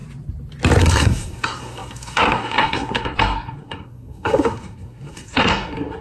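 A deck of tarot cards being shuffled by hand: several short bursts of rapid card riffling and clatter.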